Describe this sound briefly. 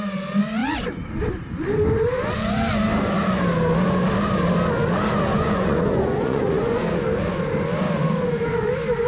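Five-inch FPV quadcopter's brushless motors and propellers whining, the pitch rising and falling with the throttle.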